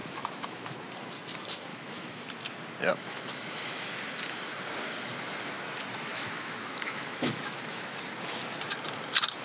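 Steady city street background noise, an even hiss of distant traffic, with a few short clicks near the end.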